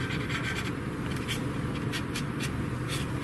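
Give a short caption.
Cotton swab rubbing over the painted plastic wing of a scale model aircraft in short, faint, scratchy strokes, wiping off excess panel-line wash.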